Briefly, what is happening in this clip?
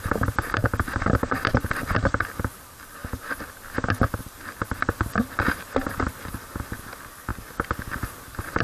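Walking sounds picked up by a body-worn camera.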